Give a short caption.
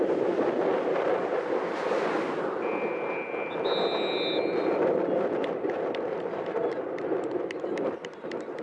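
Outdoor lacrosse field ambience: wind on the microphone and spectators' voices.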